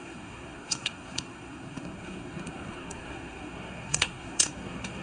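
A few short, sharp clicks and taps as a lip gloss applicator wand is handled and dabbed onto slime, in a cluster about half a second in and another, louder one between three and a half and four and a half seconds in. Under them runs a steady low background hum.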